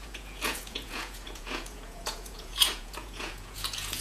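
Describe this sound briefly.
Close-up chewing of crunchy chips.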